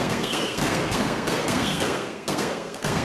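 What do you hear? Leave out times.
Mascletà pyrotechnics: dense strings of ground-level firecrackers cracking in rapid succession, with many short falling whistles from whistling fireworks through the first part.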